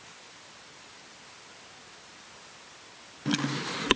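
Steady faint hiss from the meeting's audio feed. About three and a half seconds in the level jumps suddenly as a microphone comes on, bringing in a low hum and room noise.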